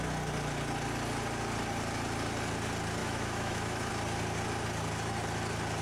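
Honda EU30is inverter generator's single-cylinder engine running steadily under full electrical load with its eco throttle on. Its note shifts and settles at a steady, higher speed just after the start as the engine takes up the load.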